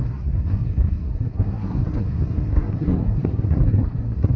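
Wind buffeting the microphone of a camera on a mountain bike descending a dirt and rock trail, with the tyres rumbling over the ground and frequent small knocks and rattles from the bike.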